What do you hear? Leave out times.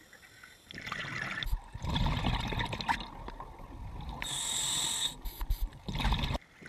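Scuba diver's breathing through a regulator underwater.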